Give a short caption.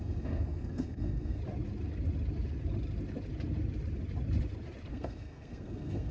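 Boat engine running steadily.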